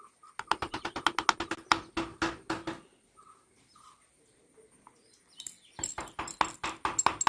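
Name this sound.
chisel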